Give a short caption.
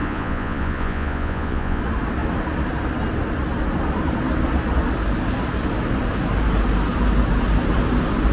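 Street traffic noise.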